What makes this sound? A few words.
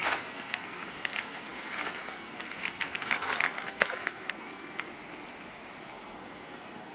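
footsteps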